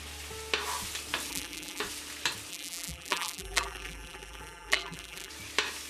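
Green asparagus sizzling as it fries in a nonstick pan, with a metal spoon clicking and scraping against the pan every half second to a second as the spears are turned. The frying cuts off near the end.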